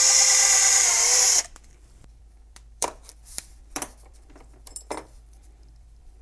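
Cordless drill running steadily with a twist bit, drilling out a small post on a die-cast toy car's base, dipping slightly in pitch as it stops about a second in. A few short clicks and knocks follow as the loosened part is handled.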